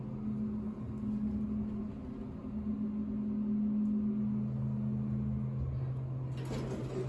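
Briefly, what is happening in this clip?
Traction elevator cab travelling.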